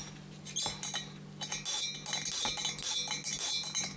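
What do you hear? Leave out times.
Small brass plugs with sealing washers being fitted and tightened into the tappings of a copper miniature locomotive boiler, blanking it off for a hydraulic test.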